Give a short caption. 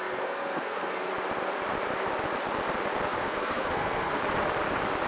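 Model airplane's propeller and motor running in flight, heard from an onboard camera with heavy wind rushing and crackling over the microphone and a steady hum underneath.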